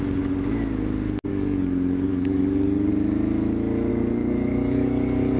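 Honda CB400 Super Four's inline-four engine running at low road speed, its pitch dipping as the bike slows and then rising steadily as it pulls away again. The sound drops out for an instant about a second in.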